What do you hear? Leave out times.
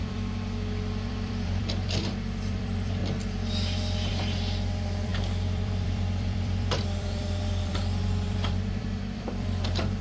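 Diesel engine of heavy earthmoving machinery running under load, its note wavering up and down as it works. Several sharp metallic clanks come through at intervals.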